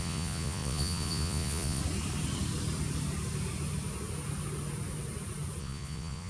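Steady low hum of a running engine, with two short high chirps about half a second in.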